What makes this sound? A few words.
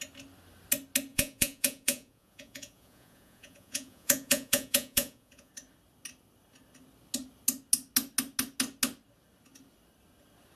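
hammer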